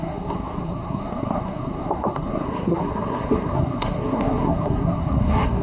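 Steady low hum of a motor, with scattered light clicks and knocks from handling rope and gear on a wooden raft; one sharp click about two seconds in is the loudest.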